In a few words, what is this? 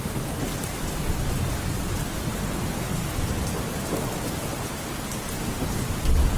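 thunderstorm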